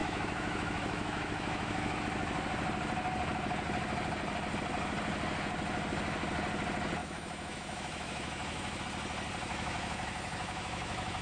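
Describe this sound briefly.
Band sawmill running steadily with no cut under way, its stationary engine driving the blade as it spins free.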